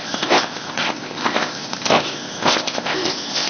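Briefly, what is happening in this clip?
Footsteps in snow.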